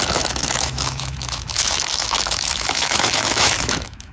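Plastic shrink-wrap crinkling and tearing as it is pulled off a deck of game cards, a dense crackle that dies down about four seconds in.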